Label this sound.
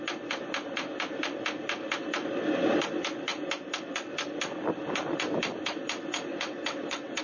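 hammer on anvil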